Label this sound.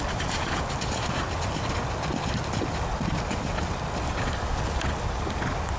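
horse hooves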